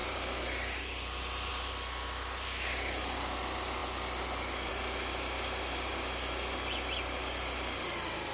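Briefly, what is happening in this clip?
Air-cooled engine of a van-mounted high-pressure sewer jetter running.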